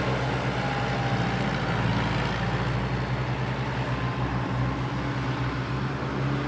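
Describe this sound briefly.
An engine running steadily with a low, even hum that barely changes.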